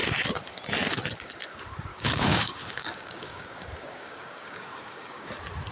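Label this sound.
rustling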